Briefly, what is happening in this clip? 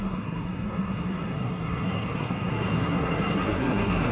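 NSW TrainLink XPT diesel passenger train approaching, its engine and wheels rumbling and growing steadily louder as it nears.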